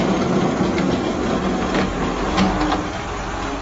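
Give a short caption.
Small model railway locomotive running along the track: a faint motor hum with scattered light clicks from the wheels on the rails.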